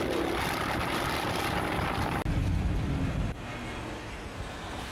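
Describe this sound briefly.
Bajaj Pulsar 220's single-cylinder engine running at road speed.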